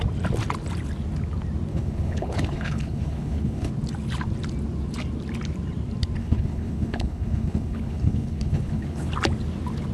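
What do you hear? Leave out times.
Muddy paddy water sloshing and dripping as hands and cast nets are worked through it.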